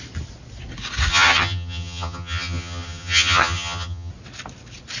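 Paper pages of a paperback picture book being turned by hand: a few soft rustles and flaps of paper, the clearest about one and a half seconds in and again about three and a half seconds in.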